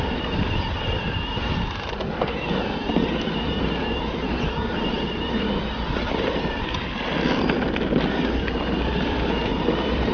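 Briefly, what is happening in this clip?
Electric mountain bike riding on a dirt trail: a steady rumble of knobbly tyres over the ground with rattling from the bike and wind on the microphone, and a thin high whine running through it.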